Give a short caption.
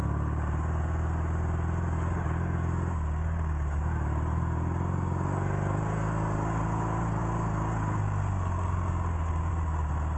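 1967 Triumph Bonneville T120R's 650 cc parallel-twin engine, heard from the rider's helmet on the move.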